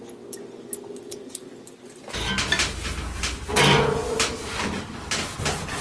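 Light clicks of knives being laid down on a steel bandsaw table. A cloth then rubs and wipes across the table, with a louder knock about three and a half seconds in.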